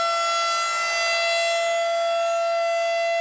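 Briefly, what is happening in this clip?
Federal Signal 2001-DC outdoor warning siren sounding a loud, steady single tone during a test. Its rotating horn makes the sound swell and fade gently as it turns toward and away.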